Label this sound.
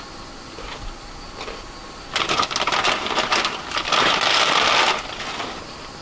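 rustling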